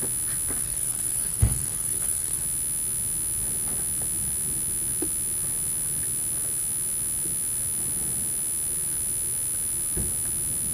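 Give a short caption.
A steady hiss with a thin, high, constant whine, broken by a few dull knocks.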